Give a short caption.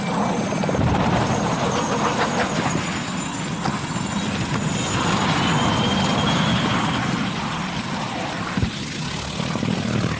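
Large helicopter running with a high turbine whine over rotor and engine noise.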